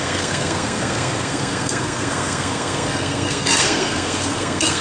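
Thin pieces of spiced dough deep-frying in hot oil in a kadhai, a steady soft sizzle, with a metal ladle stirring them and clinking against the pan a few times in the second half.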